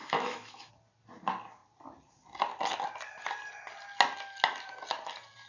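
A metal spoon stirring glue and pink dye in a plastic bowl, clicking and scraping against the sides of the bowl, with the clicks coming faster in the second half.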